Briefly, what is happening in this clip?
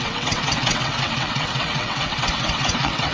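Small dump cart's single-cylinder diesel engine running steadily with a regular chugging beat while the tipper bed is lowered.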